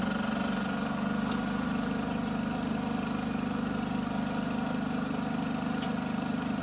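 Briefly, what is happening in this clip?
Salsco mini asphalt paver running steadily as it lays asphalt: a constant engine hum with a steady high whine on top and a few light clicks.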